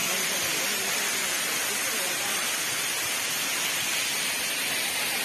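Waterfall in monsoon flow, its water pouring onto the rocks in a steady, very loud rush.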